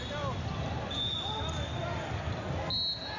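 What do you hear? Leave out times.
Echoing din of a large gym during volleyball play: many voices talking and calling at once, with repeated short, high sneaker squeaks on the hardwood court and thuds of the ball being struck and bouncing.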